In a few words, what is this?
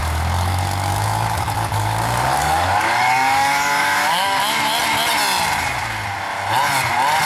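snowmobile engine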